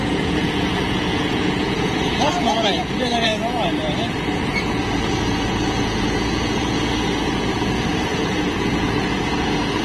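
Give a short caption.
Diesel engines of a Sonalika DI 740 III tractor and a JCB 3DX backhoe loader running steadily together while the loader fills the tractor's trolley with soil.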